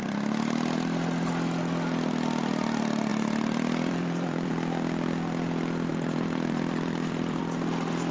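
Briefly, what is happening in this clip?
Small tractor's diesel engine running under load and driving a rear-mounted rotavator that churns through soil and banana stumps.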